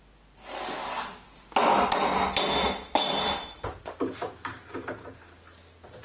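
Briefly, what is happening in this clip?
Workshop handling and fastening noise: metal hold-down brackets clinking against the wood, with knocks, and a cordless drill driving screws in short runs.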